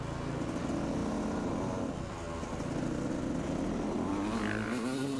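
2001 Yamaha YZ125's single-cylinder 125cc two-stroke engine revving up and down under load while riding, its pitch dipping about halfway and climbing again near the end.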